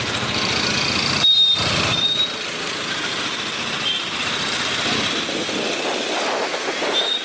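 Motorcycle running under way, heard from aboard the bike as a steady rush of engine and road noise. Brief high squeals come about one and a half seconds in and again near the end.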